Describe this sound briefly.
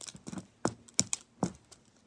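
Plastic gel pens tapping and clacking together in quick, irregular clicks during a pen-fight game.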